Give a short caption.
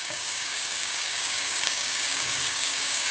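Minced beef sizzling in a hot nonstick frying pan, a steady hiss of the meat browning in its own fat.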